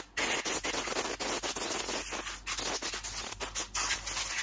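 Compressed-air blow gun hissing lightly in short, broken spurts, blowing dust out of a plunge saw's motor vents.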